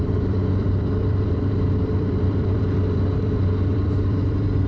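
Car driving steadily along a highway: an even, low engine and road drone that holds one pitch.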